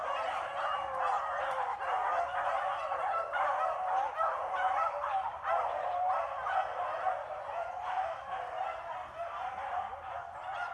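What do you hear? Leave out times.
A pack of beagles in full cry, many hounds baying together over one another, running a freshly jumped rabbit.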